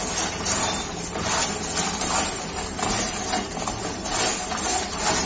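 Crisp fried pappadam strips rustling and crackling as hands toss and mix them in a steel bowl, an uneven scratchy sound over a steady high hiss.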